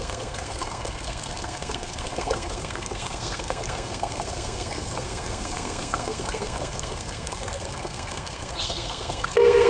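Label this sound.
water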